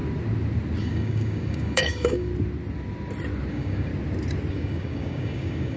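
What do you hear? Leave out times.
Flair bartending tin and bottle clinking now and then as they are tossed and caught: a handful of sharp metallic clinks that ring briefly.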